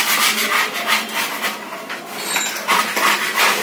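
Uneven rasping scrape strokes on a tiled surface, about two to three a second.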